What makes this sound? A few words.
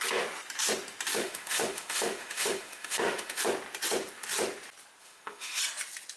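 knife chopping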